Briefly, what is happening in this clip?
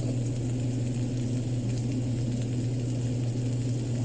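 Ribeye steak sizzling in a ridged cast-iron grill pan over a gas burner, over a steady low hum.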